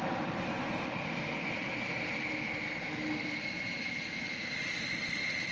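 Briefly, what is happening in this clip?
F-4F Phantom's twin J79 turbojets running on the ground just after a cartridge start.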